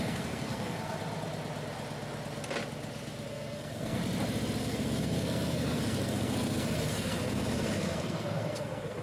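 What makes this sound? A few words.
motorcycle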